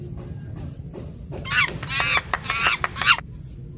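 A monkey giving a quick series of high-pitched, wavering calls that start about one and a half seconds in and last just under two seconds.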